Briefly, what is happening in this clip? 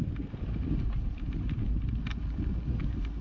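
Wind rushing over a handlebar-mounted GoPro and knobby mountain-bike tyres rumbling over a dirt trail, with sharp knocks and rattles from the bike as it hits bumps.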